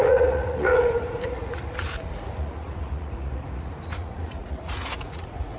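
Two short, pitched animal calls in the first second, then a steady low rumble of street traffic with a few faint clicks.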